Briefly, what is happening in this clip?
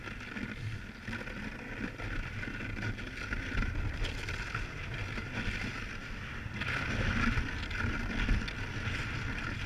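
Steady hiss of a windski sliding over snow, with wind rumbling on the microphone.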